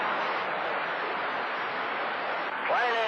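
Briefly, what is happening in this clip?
CB radio receiving distant skip on channel 28: garbled, wavering voices come and go through a steady hiss of static.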